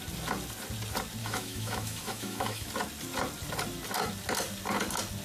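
A screwdriver working the screws of a small plastic terminal block inside a plastic control box, making a string of small, irregular clicks and taps, about two a second.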